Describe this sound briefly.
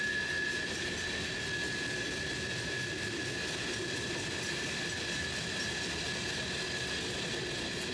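Freight cars (tank cars and a flatcar) rolling steadily past on the rails: a continuous loud rumble of steel wheels on track. A steady high-pitched squeal from the wheels runs through it.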